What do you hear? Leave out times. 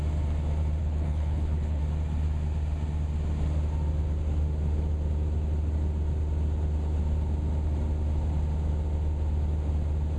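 Cessna 172's piston engine and propeller running steadily, heard from inside the cabin in flight as a constant low drone.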